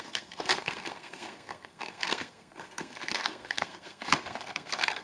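Cardboard box and clear plastic blister packaging crinkling and rustling in irregular crackles as the plastic cable tray is slid out of the box and handled.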